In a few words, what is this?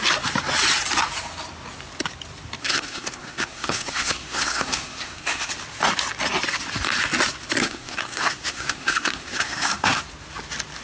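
fabric handling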